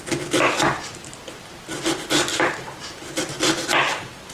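Kitchen knife dicing red onion on a wooden cutting board: irregular knocks of the blade through the onion onto the board, coming in small clusters, the loudest near the end.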